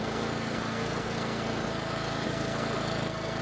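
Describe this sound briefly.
Briggs & Stratton 3.5 hp Classic single-cylinder engine on a push mower, just caught from a pull start.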